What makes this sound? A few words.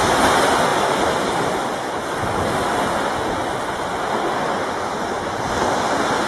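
sea waves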